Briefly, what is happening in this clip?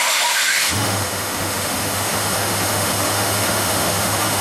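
The 428 Cobra Jet V8 of a 1969 Ford Torino Talladega being started.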